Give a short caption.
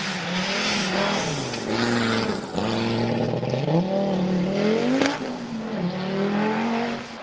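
Audi quattro rally car's turbocharged five-cylinder engine driven hard, its note rising and dropping again and again through the gears.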